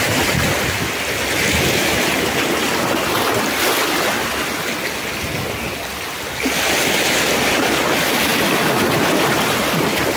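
Sea surf washing in, with wind on the microphone; the surf swells louder about six and a half seconds in.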